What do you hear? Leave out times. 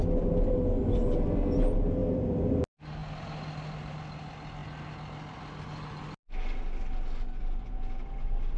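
Engine of a farm machine running steadily.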